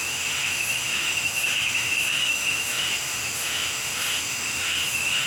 茅埔坑溼地, 南投縣埔里鎮桃米里 - Frogs chirping
Frogs chirping, Insects sounds, Dogs barking, Wetland
Zoom H2n MS+ XY
Puli Township, 桃米巷11-3號